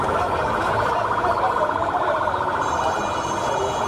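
An escort vehicle's siren sounding a fast, steady warble over the noise of a large crowd, with voices and shouts mixed in.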